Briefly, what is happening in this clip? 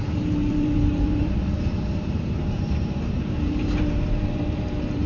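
Diesel engine of a Hyundai HX220AL excavator running steadily, a low rumble with a humming tone that comes and goes over it.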